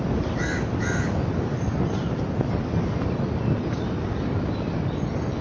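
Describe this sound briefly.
A crow cawing.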